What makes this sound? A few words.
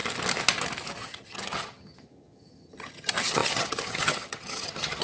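plastic bag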